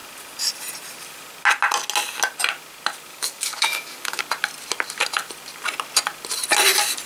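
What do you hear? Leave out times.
Pliers clicking and scraping against the aluminium filter funnel of a moka pot, in irregular short metallic clicks and scrapes, as the pressed-in perforated filter disc is pried loose.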